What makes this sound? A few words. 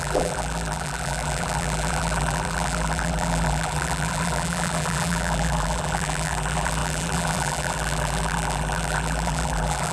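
tractor engine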